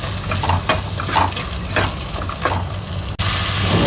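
A spatula stirring a thick onion-tomato masala with freshly added ground spices in a non-stick pot, with scattered light scrapes and taps against the pan over a faint sizzle of the frying masala.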